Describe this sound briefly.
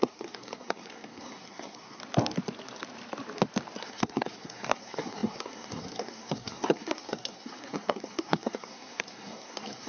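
Rain falling, with many drops ticking irregularly close to the microphone.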